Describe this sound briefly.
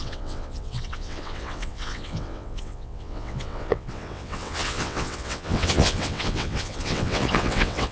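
Handling of gear on dry forest-floor leaves, with scattered clicks and rustles.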